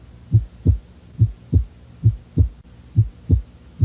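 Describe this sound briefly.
Heartbeat: a steady lub-dub of paired low thumps, about seventy beats a minute.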